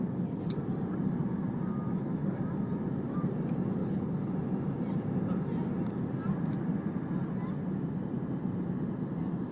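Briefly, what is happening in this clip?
Steady roar of an Airbus jet airliner's engines and airflow, heard from inside the cabin as it climbs after takeoff.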